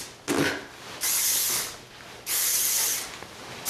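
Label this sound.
hairspray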